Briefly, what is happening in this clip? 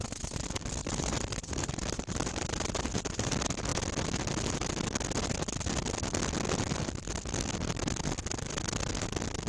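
Steady wind rush on a helmet-mounted microphone over a 2019 Suzuki V-Strom 650's 645 cc V-twin engine running at road speed.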